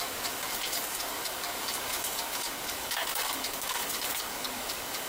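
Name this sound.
baubles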